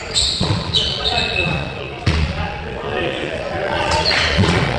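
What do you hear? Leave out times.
Indoor basketball game echoing in a gym: the ball is dribbled and bounced on the court in repeated sharp thuds among unintelligible voices of players and onlookers.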